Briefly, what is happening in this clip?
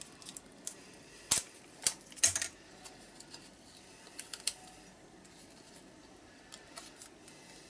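Scattered small clicks and taps from hands handling a folded sheet and small tools over a cutting mat.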